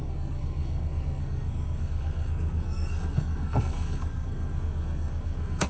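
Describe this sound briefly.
MAN TGA 26.350 tipper truck's six-cylinder diesel engine idling steadily in neutral.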